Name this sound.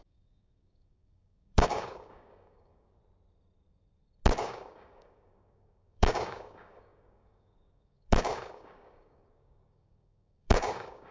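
pistol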